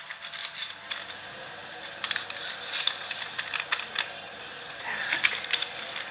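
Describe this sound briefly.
Handling noise: scattered light clicks and crinkles of paper cards and packaging being moved about close to the phone's microphone.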